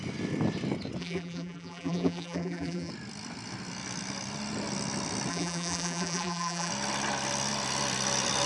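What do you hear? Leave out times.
Kubota tractor's diesel engine running steadily under load while pulling a disc plow through the soil.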